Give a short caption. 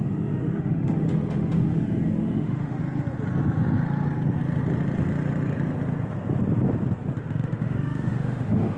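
Motorcycle running steadily at riding speed, its engine drone mixed with road noise from the wet tarmac.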